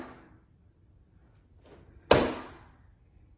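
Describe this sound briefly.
Sneakered feet landing on a wooden floor from jump squats.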